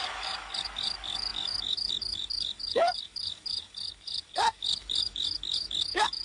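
Applause fading out, then cricket-like chirping, about five short high chirps a second, with three short sweeping sounds about a second and a half apart standing out above it.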